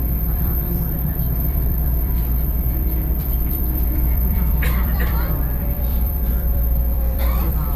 Xizhi District, New Taipei City - On the train